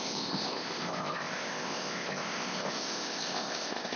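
Steady running noise of a moving vehicle heard from on board, with an even low hum underneath.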